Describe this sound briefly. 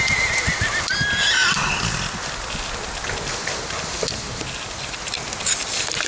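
A horse whinnying.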